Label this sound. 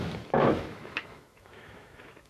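ratchet wrench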